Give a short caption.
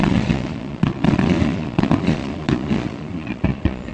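Fireworks display.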